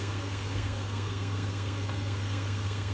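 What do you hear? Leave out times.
Steady low electric hum of a glass-top electric cooktop heating a lidded pot of soup.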